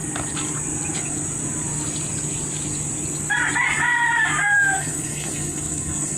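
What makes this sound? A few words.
rooster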